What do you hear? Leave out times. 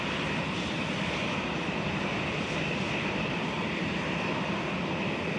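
WestJet Boeing 737's jet engines running steadily at high power, a broad rushing noise with a high whine, as heard from beside the runway at takeoff.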